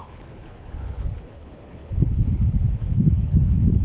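Wind buffeting the camera microphone as a low, uneven rumble that starts about two seconds in, after a quiet stretch.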